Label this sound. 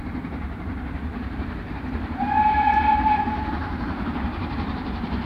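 steam train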